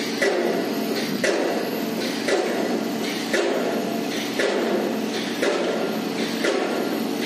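Movax vibratory pile driver on an excavator arm running as it drives a steel sheet pile: a loud, steady rattling drone that pulses about once a second.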